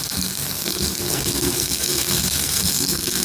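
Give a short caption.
Kingfish steak sizzling in olive oil on a hot ridged grill pan.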